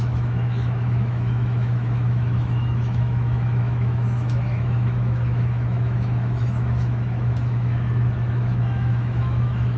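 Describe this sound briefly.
Steady low machine hum with a faint hiss above it.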